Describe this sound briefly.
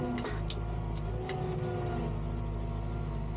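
Volvo EWR150E wheeled excavator working: its diesel engine runs steadily under a hydraulic whine that rises and falls as the arm moves.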